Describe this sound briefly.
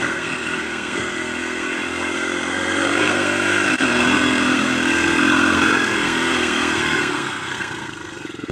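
Dirt bike engine running under way, its pitch rising and falling as the throttle is opened and closed.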